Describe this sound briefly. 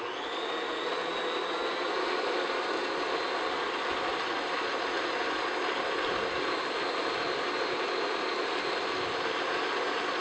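Stand mixer whipping egg whites into meringue with its wire whisk.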